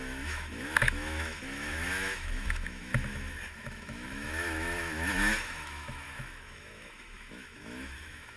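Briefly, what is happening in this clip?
Dirt bike engine revving up and down over and over as it is ridden along a rough trail, with sharp knocks and clatter from the bike over the ground.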